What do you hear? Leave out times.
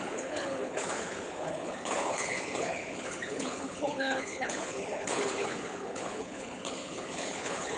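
Badminton rally in a large hall: racket strikes on the shuttlecock at irregular intervals, with a steady murmur of indistinct voices behind.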